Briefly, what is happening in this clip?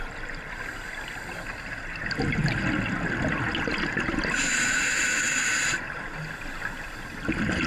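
Scuba diver breathing through a regulator underwater, heard close.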